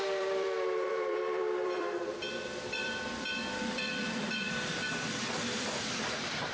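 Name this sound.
steam locomotive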